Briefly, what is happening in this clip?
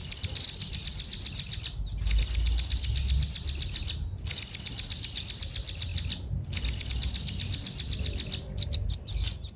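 Velvet-fronted nuthatches calling.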